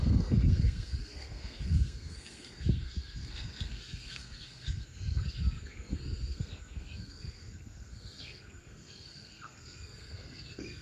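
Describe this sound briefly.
Outdoor bush ambience.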